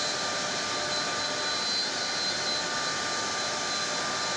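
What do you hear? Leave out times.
Woodmaster WM-5×2CNC ten-spindle CNC mortising machine running, its high-speed spindles whining steadily as the router bits cut into wood.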